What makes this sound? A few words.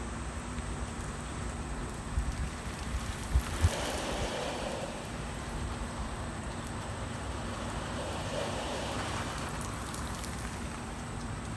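sprinkler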